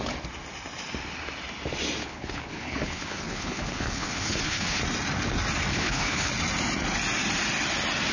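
A small box truck approaching on a wet road, the hiss of its tyres on the wet asphalt growing steadily louder and loudest near the end as it passes.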